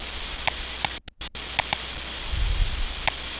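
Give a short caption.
Computer mouse button clicks.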